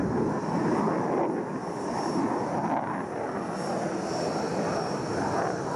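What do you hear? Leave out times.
Loud, continuous jet noise from an F/A-18F Super Hornet's twin General Electric F414 afterburning turbofans as the fighter flies overhead.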